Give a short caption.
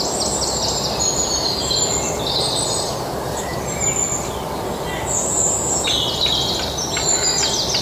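Small birds chirping and calling faintly.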